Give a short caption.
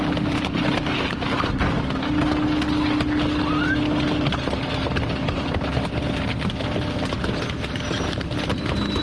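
Rear-loader garbage truck's hydraulic packer blade running through its compaction cycle, crushing household junk and plastic in the hopper. A steady hum that drops out and returns, over a noisy mechanical bed with scattered sharp cracks and knocks.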